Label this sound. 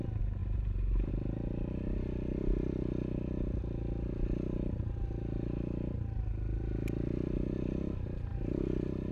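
dirt bike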